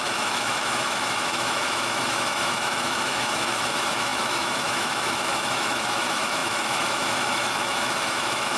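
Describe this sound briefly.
Light, steady water spray from a car wash hitting a car's body, heard from inside the car as an even hiss that does not let up.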